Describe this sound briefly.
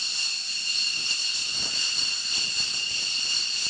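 F-15C Eagle's twin Pratt & Whitney F100 turbofan engines at idle: a steady, high-pitched whine of several tones over a rushing hiss.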